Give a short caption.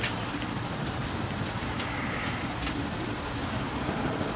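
Steady high-pitched insect chirring with a fine, even pulse, joined by a few faint scattered clicks.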